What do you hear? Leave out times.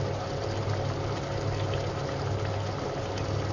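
Meat and masala simmering in a stainless-steel pot on the hob, a steady bubbling sizzle.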